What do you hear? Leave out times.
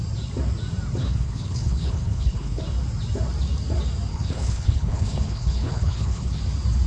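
Outdoor background.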